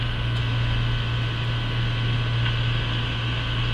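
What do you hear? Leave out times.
Steady mechanical hum with a low drone and several steady higher tones, like a room air conditioner or fan running, broken by a few faint sharp clicks.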